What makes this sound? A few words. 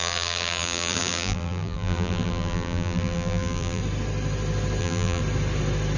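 air compressor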